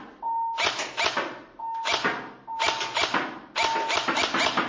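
Battery-powered HTA LVOA airsoft rifle firing, spaced single shots with sharp cracks and a short ring, then a quicker string of shots near the end. A short steady high beep sounds in several of the gaps between shots.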